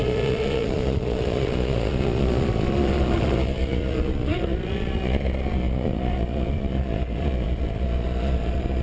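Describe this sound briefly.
A supercharged BMW E46 M3's straight-six and a Honda CBR600RR's inline-four accelerating hard side by side, engine pitch climbing and dropping back at each of several upshifts.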